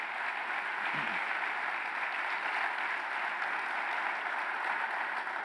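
Congregation applauding steadily, dying away near the end.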